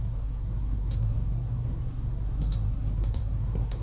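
Scattered short clicks of a computer's input controls, a few in quick pairs, over a steady low electrical hum.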